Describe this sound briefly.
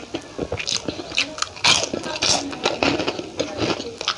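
Close-miked eating: crisp fried food crunching between the teeth as it is bitten and chewed, in an uneven run of sharp crunches.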